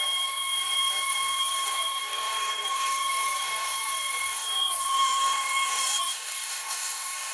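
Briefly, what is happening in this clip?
CNC mill spindle whining steadily as a small end mill cuts a ring out of brass sheet.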